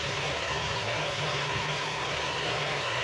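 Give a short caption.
Steady room background noise: a low mechanical hum with an even hiss over it.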